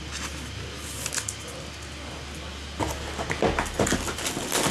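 Mostly near silence with a few faint clicks of trading cards being handled; about three seconds in the handling gets busier, with a quick run of sharper clicks and light crinkles of card packs.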